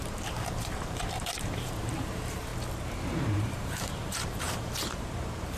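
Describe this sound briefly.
Fillet knife cutting along a blackfin tuna's backbone: scattered crackles, scrapes and small snaps as the blade works past the bones.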